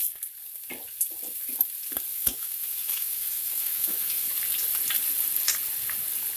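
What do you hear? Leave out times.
Chopped onion frying in hot oil in a frying pan.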